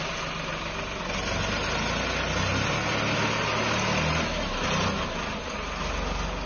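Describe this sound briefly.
Farmtrac 60 tractor's three-cylinder diesel engine running under load as its front dozer blade pushes soil.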